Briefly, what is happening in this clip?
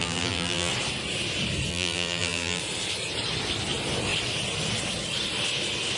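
Flamethrower torch running steadily at full flame: a loud, even rushing hiss of burning gas with a low rumble under it.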